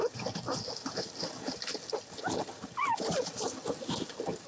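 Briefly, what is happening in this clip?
Two-week-old American Hairless Terrier puppies squeaking and grunting amid rustling straw.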